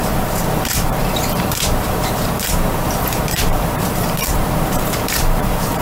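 Sharp plastic clicks about once a second, seven in all: trading cards in rigid clear plastic holders knocking against each other as they are swapped in turn.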